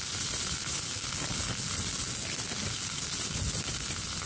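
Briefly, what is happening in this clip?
Raw steak dropped into hot oil in a frying pan.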